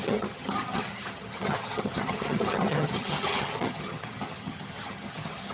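Boxes and packaging being handled on a tabletop: an irregular run of knocks, clicks and rustles, with the loudest knock about three seconds in.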